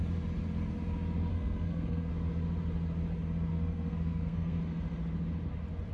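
GWR Class 165 Turbo diesel multiple unit pulling away from the platform, its underfloor diesel engines running with a steady low drone. One of the engine tones drops away about five and a half seconds in.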